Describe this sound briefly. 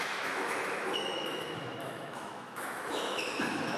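Table tennis balls being struck by rackets and bouncing on the tables during rallies: short, sharp ringing pings, sometimes in quick back-and-forth runs, with pauses between points.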